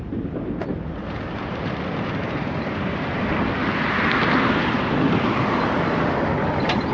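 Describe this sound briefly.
Road traffic passing.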